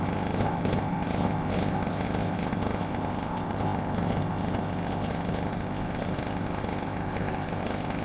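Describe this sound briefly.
Small 5.5 hp engine of a walk-behind rotary tiller running steadily under load as its tines dig through the soil.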